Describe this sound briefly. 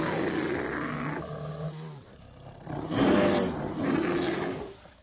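Bear roaring: three long, low roars, one after another, the last one fading away.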